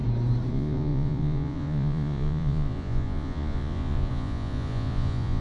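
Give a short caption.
Car engine running with tyre and road noise, heard from inside the cabin while driving; the engine note shifts up and down a little as the speed changes.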